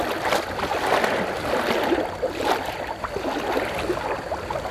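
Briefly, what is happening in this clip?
River water rushing around a kayak as it runs a narrow, fast stretch of current.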